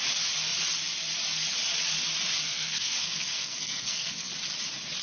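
Ground carrot and semolina sizzling in ghee in a nonstick pan as a spatula stirs them: a steady frying hiss that eases a little near the end.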